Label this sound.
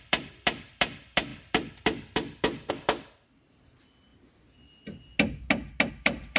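hammer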